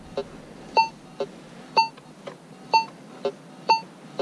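AKA Signum MFD metal detector giving target tones as its coil is swept back and forth: a short higher beep about once a second, with a fainter, lower tone between each. It is signalling a piece of aluminum buried about 6 inches deep in black sand.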